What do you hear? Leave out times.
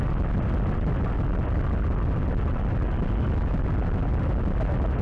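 Yamaha Mio Sporty's single-cylinder four-stroke engine, stock but fitted with a 28 mm Keihin carburettor, idling while the scooter waits in traffic. It comes through as a loud, steady, rough rushing noise on the camera mic.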